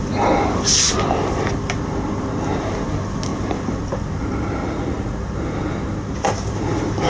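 Mostly faint room sound while a torsion-spring hand gripper is squeezed shut. A short hissing breath comes about a second in, and a single sharp click comes about a second before the end.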